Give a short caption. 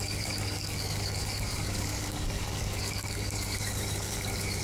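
A steady low mechanical hum, like a small engine or motor running, unchanging throughout.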